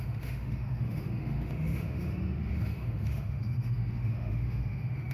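Steady low rumble, with faint rustling and crinkling of the paper and foil layers of a cardboard cigarette pack being peeled apart by hand.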